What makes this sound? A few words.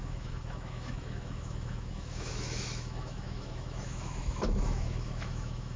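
pickup truck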